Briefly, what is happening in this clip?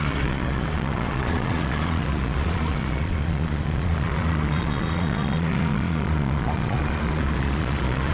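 Steady city road traffic, engines and tyres running continuously with no break.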